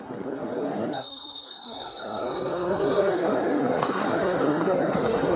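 Echoing indoor sports-hall noise: a steady wash of crowd and player voices with the hall's reverberation, which swells about two and a half seconds in.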